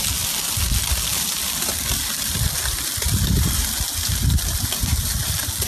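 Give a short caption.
Meat sizzling over a charcoal grill: a steady hiss dotted with small crackles.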